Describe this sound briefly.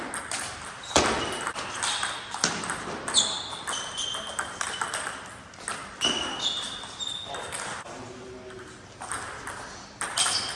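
Table tennis play: the celluloid ball clicking on bats and table in irregular rallies, with a few louder strikes and brief high squeaks, over faint background voices.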